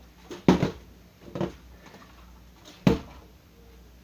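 Partly filled plastic water bottle knocking onto an upturned plastic bucket three times, the first knock the loudest.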